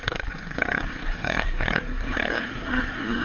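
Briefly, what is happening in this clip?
Onboard sound of a 2006 Beta RR450 four-stroke single-cylinder dirt bike engine riding a rough trail, the revs rising and falling repeatedly.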